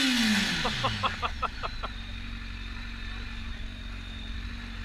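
Kawasaki sport bike engine given a quick throttle blip, its revs falling back over about a second and a half, then settling to a steady idle. A quick run of short high-pitched sounds comes about a second in and again at the very end.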